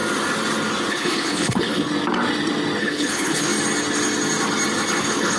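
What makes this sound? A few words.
steel square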